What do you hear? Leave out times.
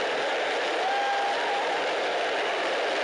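Steel ball-bearing wheels of a carrinho de rolimã rolling fast on asphalt: a loud, steady rolling noise with no engine.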